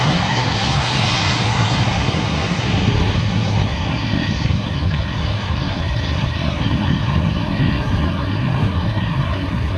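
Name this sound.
jet engine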